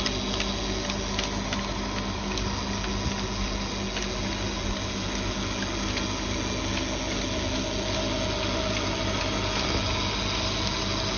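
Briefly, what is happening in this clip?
HO-scale model train running: a brass PFM three-truck Climax locomotive and its log cars rolling along the track, a steady hiss with faint clicks.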